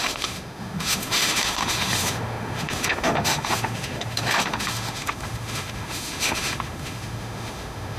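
Scattered scuffs, clicks and rustling of someone shifting about and handling the camera, over a faint steady low hum.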